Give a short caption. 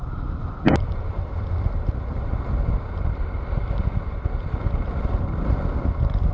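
Steady wind noise and road rumble on the upper deck of a moving double-decker tour bus driving along a highway.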